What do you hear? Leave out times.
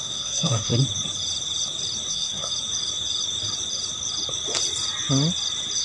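Night insects, crickets or katydids, calling together in several high pitches. One call is steady and the others pulse rapidly and evenly without a break. A few faint, brief low sounds come through now and then.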